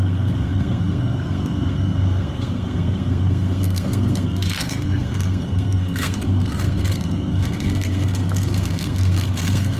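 Clear plastic food bag crinkling and crackling as cheese slices are taken out of it, in short irregular bursts that are sharpest about four and a half seconds in and again about nine and a half seconds in. A steady low hum runs underneath.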